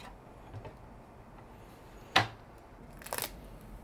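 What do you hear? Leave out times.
A few sharp clicks and knocks from handling a small-form-factor PC case's side panel.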